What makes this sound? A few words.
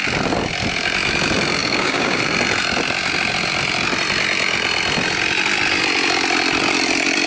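chainsaw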